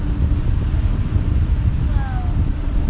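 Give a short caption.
Steady rumble of wind and a tow boat's engine on a parasail camera's microphone as the riders rise behind the boat, with a few short wavering voice sounds now and then.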